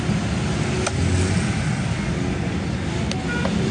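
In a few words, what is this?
road traffic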